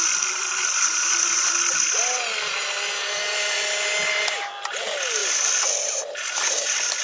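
Radio-controlled excavator's small electric motors and gears whining as it swings and works its boom and bucket, the whine sliding up and down in pitch with each movement over a steady high whine.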